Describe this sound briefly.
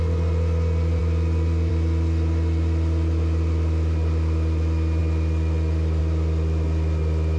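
Homemade 3-liter turbocharged sheet-metal engine running at a steady speed on a chassis dyno.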